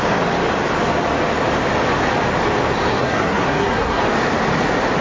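Diesel engines of heavy military trucks running steadily.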